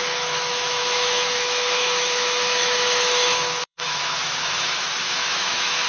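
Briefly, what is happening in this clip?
Milwaukee portable band saw cutting through scrap steel plate: the steady rasp of the blade in the metal.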